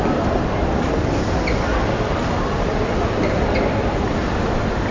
basel SBB station
recorded june 8, 2008. - project: "hasenbrot - a private sound diary"